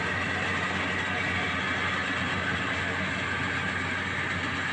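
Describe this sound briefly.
Yanmar YH850 rice combine harvester running while harvesting, a loud steady mechanical drone.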